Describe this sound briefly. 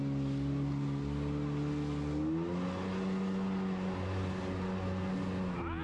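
Jet ski engine running under way, its pitch rising and falling repeatedly as the throttle is opened and eased off, with spells of steady cruising.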